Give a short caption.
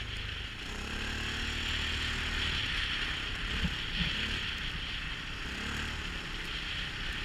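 CFMoto 625 cc ATV engine running while the quad drives through snow, its pitch rising and falling with the throttle, under a steady hiss.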